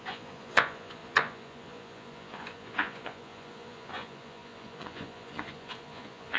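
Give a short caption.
Kitchen knife dicing a peeled sweet potato on a plastic cutting board.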